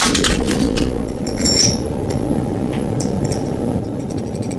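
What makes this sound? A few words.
milling machine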